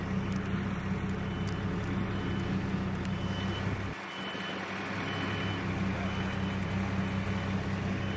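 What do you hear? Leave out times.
Tractor engine running steadily while it tows a disabled car on a chain, with a regular high beep repeating through most of it.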